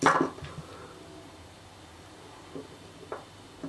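A sharp knock of small metal parts on a tabletop, then quiet, with a few faint handling clicks as the emptied laser module is picked up.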